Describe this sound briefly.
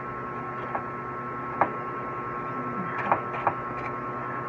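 A small paintbrush sweeping dust off the parts inside an open desktop PC case, with several sharp clicks as it knocks against the metal and components, over a steady hum.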